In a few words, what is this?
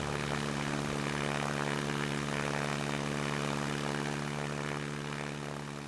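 airplane engine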